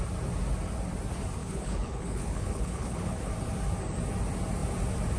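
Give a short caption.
Steady low rumble of engine and road noise heard inside the cab of a moving vehicle.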